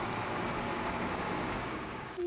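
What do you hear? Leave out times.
Road traffic driving by.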